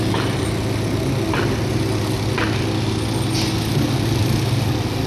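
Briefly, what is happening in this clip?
Diesel-driven concrete pump running steadily during a large concrete pour.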